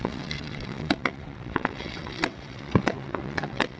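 Fireworks going off: a dense run of irregular pops and crackles, with the loudest bang about three seconds in.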